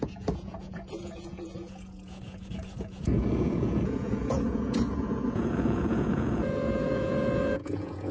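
Water being boiled on a gas stove: water trickles into a metal kettle, then a gas burner comes on with a sudden loud hiss about three seconds in, with two sharp clicks. A steady whistle sounds for about a second near the end before the noise drops away.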